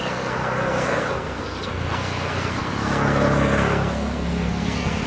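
An engine running steadily, its hum growing louder around the middle, with a bird giving a couple of short chirps at the start.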